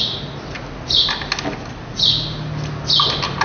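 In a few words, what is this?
bird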